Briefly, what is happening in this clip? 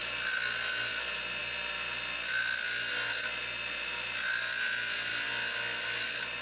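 Electric piston ring filer starting up and running steadily, with five loud hissing grinding passes as a ring end is fed against its abrasive wheel.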